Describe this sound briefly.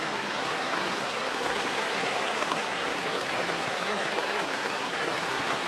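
River whitewater rushing steadily down rock ledges in a small falls, a continuous even roar of water.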